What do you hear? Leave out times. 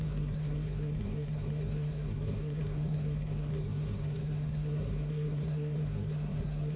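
A steady low electrical hum with faint hiss, unchanging throughout. There is no sound from the fire itself.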